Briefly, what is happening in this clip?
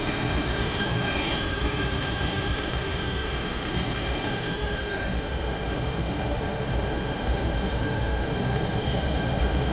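Laser machine running a cut: a steady machine hiss and hum with a few faint high steady tones.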